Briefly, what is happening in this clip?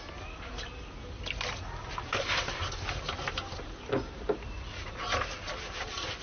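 Hands rubbing and scrubbing snakehead fish in a stainless steel bowl as they are washed, with a few sharp knocks against the bowl.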